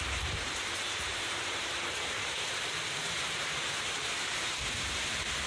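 Typhoon rain falling steadily, an even hiss of drops on the garden, roofs and paving.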